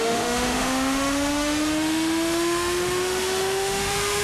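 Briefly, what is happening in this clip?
Chevrolet Camaro SS's 6.2-litre V8 making a wide-open-throttle pull on a chassis dyno.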